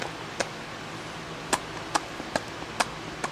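Lips making a series of quick kissing smacks, about eight short sharp pops at uneven spacing.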